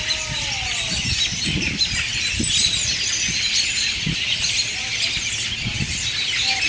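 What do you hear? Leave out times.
A large flock of American robins chirping and calling together without pause, hundreds of short overlapping calls forming one dense chorus. Occasional low rumbles come through under it.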